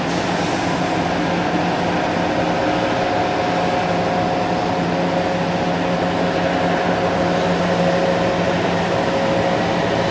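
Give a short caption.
Towboat diesel engines running in a steady drone as a barge tow moves slowly through the lock chamber, a low hum with several steady tones over a broad rumble.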